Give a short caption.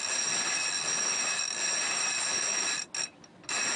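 Yacht's cabin-top winch ratcheting in a fast, ringing buzz as the mainsail halyard is wound in to hoist the reefed mainsail.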